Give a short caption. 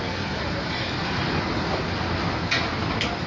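Steady running noise of fuel-fed milk-boiling stoves and their feed machinery.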